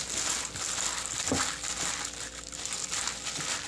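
Clear plastic disposable glove crinkling as a hand kneads marinated raw beef in a glass bowl, with a knock about one and a half seconds in and a sharper, louder knock near the end.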